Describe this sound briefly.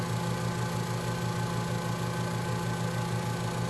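Steady low hum with a slight regular pulse and a few faint steady tones above it. The sauce being shaken onto the plate makes no clear sound of its own.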